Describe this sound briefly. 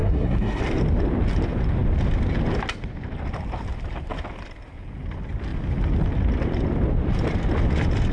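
Wind buffeting a helmet-mounted camera's microphone while a mountain bike's tyres run fast over a dirt trail. There are frequent clicks and knocks from the bike over bumps.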